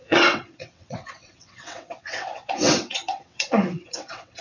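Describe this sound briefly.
A person eating spicy instant noodles from a paper cup with a fork: irregular chewing and breathing, with now and then sharp clicks and knocks.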